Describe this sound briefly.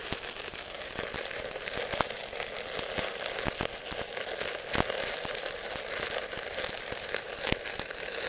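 A wild hog ham sizzling over burning charcoal on a small grill: a steady hiss full of small crackling pops as fat drips and flares on the coals.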